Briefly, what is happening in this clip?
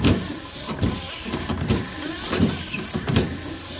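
Electric windshield wiper motor of a 1978 Pontiac Trans Am running on jumper leads.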